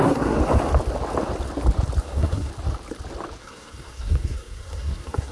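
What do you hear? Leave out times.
Wind buffeting the microphone with a steady low rumble, and three gusty swells of rushing noise.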